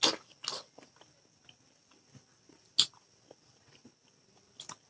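Mouth sounds of a person eating rice by hand: short, sharp smacks and chewing clicks, three in the first second, one about three seconds in and one near five seconds, over a faint steady hiss.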